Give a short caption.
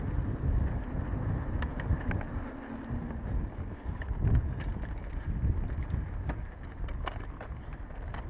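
Wind buffeting the action camera's microphone over the steady crunch of mountain-bike tyres rolling on a dirt and gravel track, with scattered short clicks and rattles from the bike on bumps.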